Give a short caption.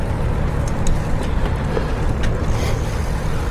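Wind rumbling and gusting on a lavalier microphone's furry windscreen as the rider pedals a bicycle into a headwind, with road noise from the bike and a few faint clicks.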